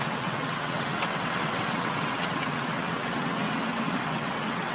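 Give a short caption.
Steady, high-pitched drone of insects, one unbroken tone, over a constant background hiss.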